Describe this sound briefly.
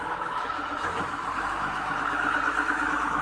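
TCM forklift engine running steadily under load as it carries and sets down a stack of steel plates. Several brief louder bursts stand out over it.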